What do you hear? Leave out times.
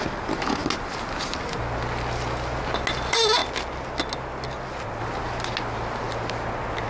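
Camping gear handled by hand: rustling and clicks from a canvas gear bag with metal hooks and lanterns in it.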